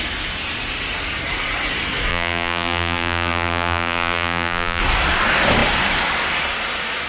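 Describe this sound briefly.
Traffic on a wet city road: a bus passes close by, its tyres hissing on the wet surface.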